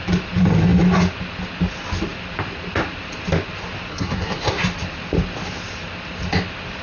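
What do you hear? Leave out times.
Cardboard box being opened by hand: packing tape peeled and torn, flaps scraped and folded back.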